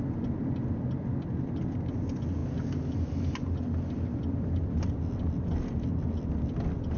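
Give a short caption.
Steady engine and road rumble inside a moving car's cabin, with a few faint clicks.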